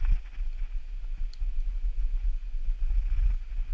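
Wind buffeting the microphone of a bike-mounted or rider-worn camera, over the rumble of mountain bike tyres rolling down a gravel trail, with a few knocks from the bike jolting over the ground.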